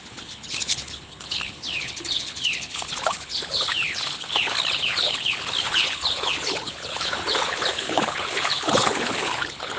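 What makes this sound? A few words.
water splashing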